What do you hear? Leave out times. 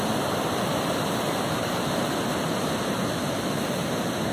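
Ocean surf breaking offshore and washing up a flat sandy beach: a steady rushing noise.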